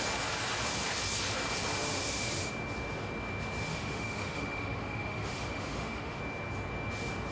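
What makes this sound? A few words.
rack oven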